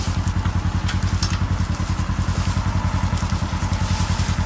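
Engine of a side-by-side utility vehicle idling, a steady low throb of about seven or eight beats a second, with a few light clicks over it.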